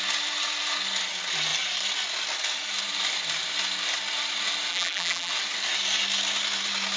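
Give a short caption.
Robot 2001 toy robot's small electric motor and plastic gears running steadily.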